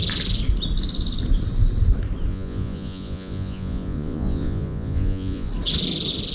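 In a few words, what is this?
bird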